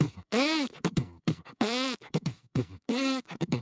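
A man imitating axe chops with his mouth. Each chop is a sharp click or pop followed by a short vocal sound that rises and falls in pitch, three times, about every 1.3 seconds.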